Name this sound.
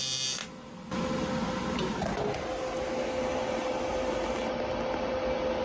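TIG welder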